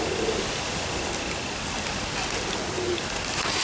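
Newsprint page of a 1983 comic book being handled and turned: soft paper rustling and crackling that starts faint about three seconds in and grows louder near the end.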